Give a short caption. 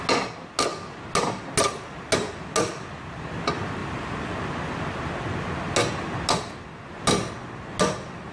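Hammer blows on the new blade and its bolt under a Honda lawn mower deck, struck to get the bolt that extra bit tighter.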